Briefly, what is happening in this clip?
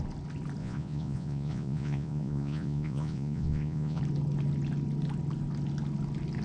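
Small water sounds, a light trickling and lapping with scattered little splashes, against the hull of a bass boat, over a steady low hum.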